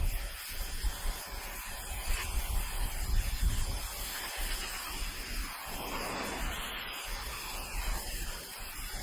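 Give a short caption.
Steady hiss of a Ryobi RY141612 1600 psi electric pressure washer's turbo nozzle spraying water onto asphalt roof shingles to strip off moss.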